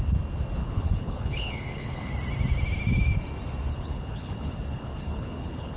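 Black kite calling once, about one and a half seconds in: a quick rising whistle that breaks into a wavering trill held for nearly two seconds. Low bumps on the microphone come through now and then, the loudest near the start.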